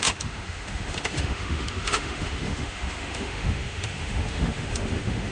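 A few sharp clicks and light metallic clinks of parts being handled, the loudest about a third of half a second in and another about one and a half seconds in, over an uneven low rumble.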